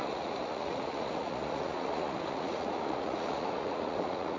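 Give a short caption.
Whitewater rapids rushing steadily around a river raft, slowly growing a little louder.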